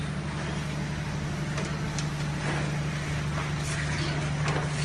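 Industrial tunnel baking oven and its tray conveyor running with a steady low hum, with a few scattered light clicks and knocks and a sharper one at the very end.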